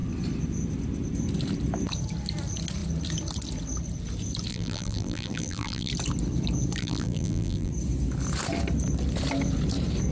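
Hands swishing and splashing kadam fruits in a plastic tub of water, with many small splashes and drips over a steady low rumble. A louder knock about eight and a half seconds in.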